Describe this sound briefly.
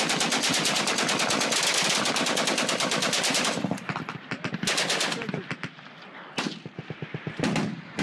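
Belt-fed machine guns firing long, rapid bursts, one after another.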